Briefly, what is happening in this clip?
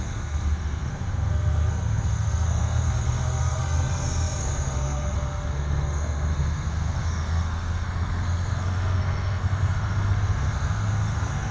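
Blue Ray 450-size electric RC helicopter flying, its motor and rotor giving a steady whine that wavers slightly in pitch, over a constant low rumble.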